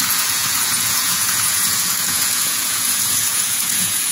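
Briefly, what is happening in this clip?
Model Odakyu 50000 VSE Romancecar train running along its track: a steady, hissing rattle of its wheels rolling on the rails.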